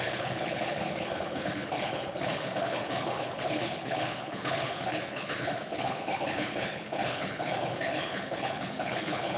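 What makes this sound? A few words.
tractor engine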